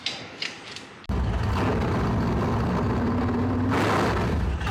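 A few light clicks and rattles, then, about a second in, a loud motor-vehicle engine sound cuts in suddenly and runs at a steady level as the channel's logo intro.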